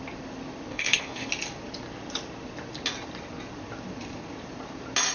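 Scattered clinks of a metal spoon, ice and a glass mug of lemonade: a quick cluster about a second in, single clinks a little later, and a louder clink near the end.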